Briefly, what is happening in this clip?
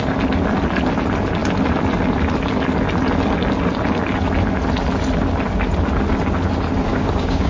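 A pot of braised chicken with aged kimchi boiling uncovered, the spicy broth bubbling steadily with a dense patter of small pops.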